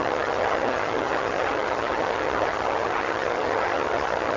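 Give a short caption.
Creek water flowing, a steady, even rush without let-up.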